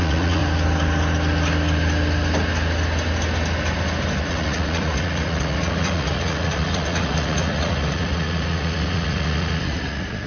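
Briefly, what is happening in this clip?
Tractor diesel engine idling with a steady low hum.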